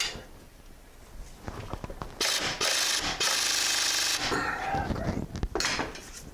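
Impact wrench hammering for about two seconds on a frozen Allen bolt in the water pump pulley, with a few sharp metal clanks of tools and a pry bar before and after.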